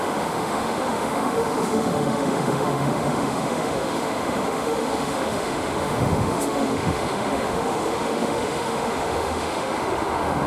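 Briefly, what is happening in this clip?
Passenger coaches rolling past at speed: a loud, steady rumble of steel wheels on the rails with some clatter, carrying on as the last coach pulls away.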